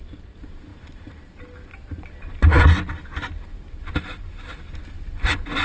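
Mountain bike rolling along a dirt singletrack: a steady low rumble with sudden clattering jolts as it goes over bumps. The loudest comes a little over two and a half seconds in, with a few more near the end.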